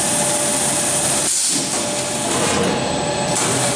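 Paper hand towel log saw cutting machine running, with a loud hiss that cuts out abruptly about one and a half seconds in and comes back near the end.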